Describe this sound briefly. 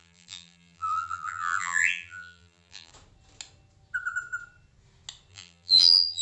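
White-rumped shama singing in loud, rapid phrases of varied high whistles and harsh chattering notes, with short pauses between them. Short, level whistled notes are mixed in.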